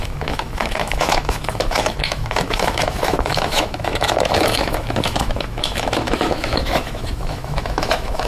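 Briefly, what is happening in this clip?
Close-up eating sounds: biting and chewing soft pastry.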